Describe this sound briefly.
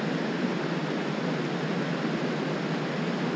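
Small mountain waterfall cascading down rocks.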